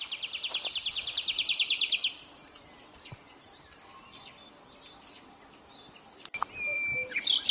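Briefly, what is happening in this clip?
Songbirds singing.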